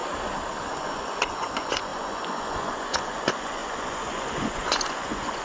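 Steady rushing outdoor noise with about six sharp clicks scattered through, the loudest near the end.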